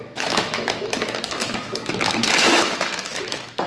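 Handling noise: a rapid run of taps, clicks and crinkles as sterilization pouches and steel dental instruments are moved about on a table.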